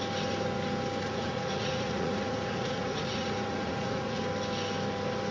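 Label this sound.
machine whirr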